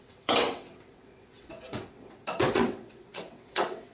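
Several sharp clattering knocks of ice and a baking tray as the meltwater and ice are cleared out of a defrosting freezer compartment, the loudest about half a second in and a cluster a couple of seconds later.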